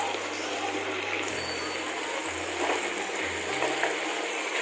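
Potato and brinjal pieces sizzling in hot oil in a pan, with fresh curry leaves just added; a spatula stirs and scrapes through them a few seconds in.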